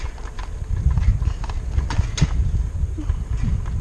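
Bicycle rolling along a concrete sidewalk: a steady low rumble of wind and tyres with irregular sharp rattling clicks.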